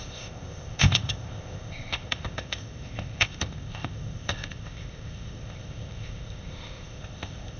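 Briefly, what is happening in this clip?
Steel lug wrench clinking on the wheel nuts of a car's alloy wheel as they are tightened.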